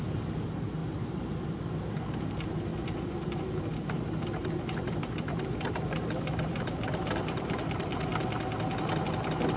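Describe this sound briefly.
Domestic electric sewing machine stitching a quarter-inch seam around a small fabric patch pocket, running in long stretches with short pauses.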